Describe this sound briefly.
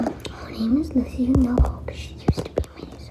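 A girl whispering close to a phone's microphone, with a few sharp taps of fingers on the phone.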